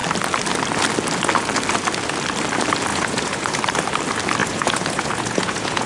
Wallstreet, CO, USA - Rain Falling on Collapsed Widowmaker...
Rain falling on burnt/collapsed pine six years after the Fourmile Canyon Forest Fire of September 2016
Recorded with a pair of DPA4060s and a Marantz PMD661.